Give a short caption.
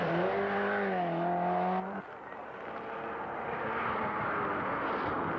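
Rally car engines revving hard, pitch climbing and dropping through gear changes as the cars pass at speed.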